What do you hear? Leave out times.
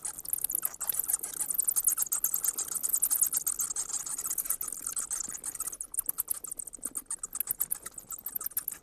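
Bats squeaking: rapid, very high-pitched chirps and clicks in bursts with short pauses between them.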